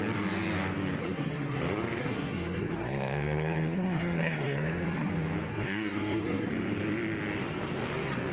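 Several 250-class motocross bike engines racing at once, their pitch rising and falling as the riders work the throttle over the track.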